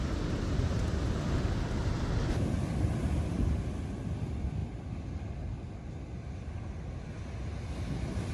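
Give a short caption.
Wind buffeting the microphone over the steady wash of surf breaking on a sandy beach.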